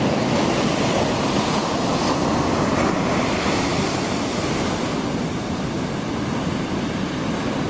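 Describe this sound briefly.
Ocean surf breaking on rocks and washing up a sandy beach.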